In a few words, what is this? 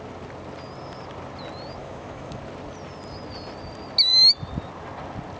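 killdeer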